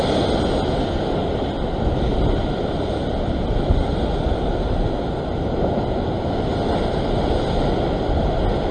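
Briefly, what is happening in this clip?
Rough sea surf churning and washing over a rock shelf: a steady rush of foaming water.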